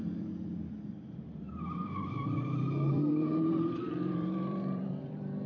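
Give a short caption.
2010 Ford Mustang GT's V8 exhaust under hard acceleration from a standing start, revs climbing and dropping through several gear changes.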